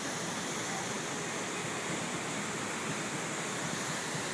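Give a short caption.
Waterfall pouring down a rock face into a pool: a steady, unbroken rush of falling and splashing water.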